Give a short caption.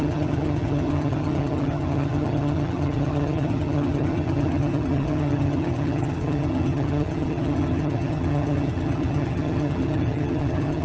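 Steady electric machine hum in a woodworking shop: a constant drone with a few fixed tones and no change in speed or load, with no tool cutting.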